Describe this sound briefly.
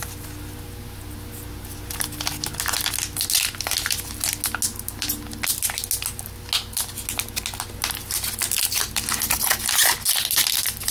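Foil Pokémon booster pack wrapper being torn open and crinkled in the hands.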